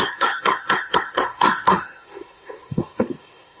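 A mallet taps the top of a Suzuki DRZ400 transmission primary shaft, seating it into its bearing in the aluminium crankcase. There are about nine quick, ringing metallic strikes, roughly four a second, then a few softer knocks about three seconds in.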